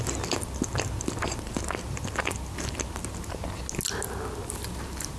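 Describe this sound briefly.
Close-miked chewing of a bite of bread with red fish: soft wet clicks and small crunches throughout.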